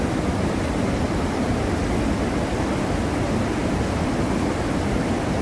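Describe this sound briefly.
Iguazu Falls: a large waterfall pouring over cliffs in a loud, steady, unbroken rush of water.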